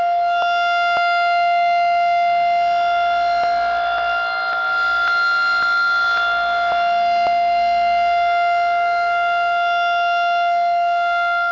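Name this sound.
tornado siren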